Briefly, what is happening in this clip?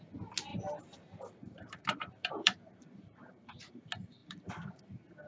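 Trading cards being handled and set one after another into a clear plastic display stand: irregular light clicks and snaps of card against plastic.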